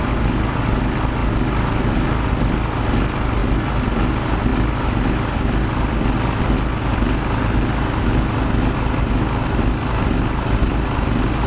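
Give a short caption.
Small vibratory pile hammer running steadily, vibrating a vinyl sheet pile down into the ground, a loud unbroken mechanical drone with a deep hum.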